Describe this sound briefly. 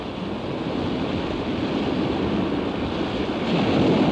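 Sea surf washing and breaking around rocks at the foot of sea cliffs.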